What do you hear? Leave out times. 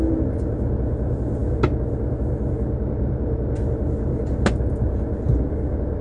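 Semi truck's diesel engine running at low speed, heard from the cab as a steady low rumble.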